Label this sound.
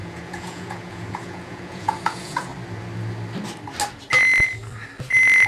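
microwave oven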